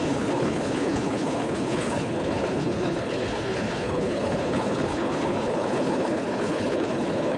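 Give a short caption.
Boxcars of a Norfolk Southern freight train rolling past, a loud, steady noise of steel wheels running on the rails.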